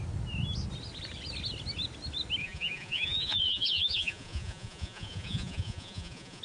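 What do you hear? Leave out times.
Calandra lark singing in four short phrases of quick, jumbled high notes with pauses between them. A low rumble runs under the later phrases.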